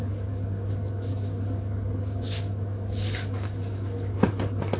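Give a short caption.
Salt sprinkled onto diced raw pork belly: a few soft, short hissing patters of falling grains, over a steady low hum.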